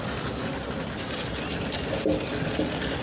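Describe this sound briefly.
A flock of Zwartbles ewes and lambs moving about and feeding at a trough on frosty grass: hooves shuffling and feeding noises, with a few sharp knocks and small birds chirping in the background.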